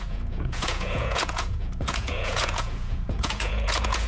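Nerf Eaglepoint blaster firing foam darts at small targets: a quick, irregular run of about a dozen sharp pops and knocks.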